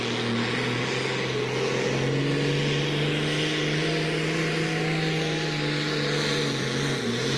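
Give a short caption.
Diesel engine of a sport-class pulling tractor held at full throttle under heavy load as it drags a weight sled, a loud, steady drone.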